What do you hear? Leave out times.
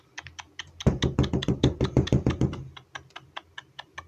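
Rapid light tapping of fingers on a hard surface, many quick clicks in a row.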